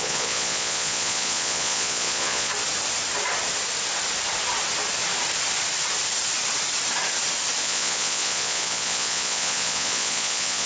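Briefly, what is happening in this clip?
Heavy rain pouring steadily onto leaves and a garden in a severe storm.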